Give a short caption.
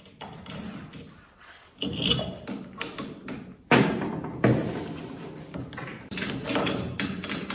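Irregular metal clicks, taps and knocks as the accessory in an electric drill's keyed chuck is changed: the cutting disc is taken off and a grinding wheel on a mandrel is fitted. The drill is not running.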